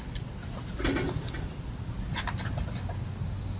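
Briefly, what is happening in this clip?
Young raccoon making a few short, low calls while it noses about in the grass, with light rustling and small clicks.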